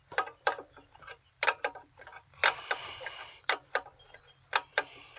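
Brake line (flare-nut) wrench clicking against a brake line fitting on the master cylinder as the fitting is snugged tight: about eight sharp metallic clicks at irregular intervals, each time the wrench is repositioned and turned.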